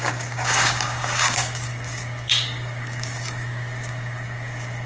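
MRE plastic packaging rustling and crinkling with small clicks as a child handles the ration's contents, then one sharp tap about two and a half seconds in.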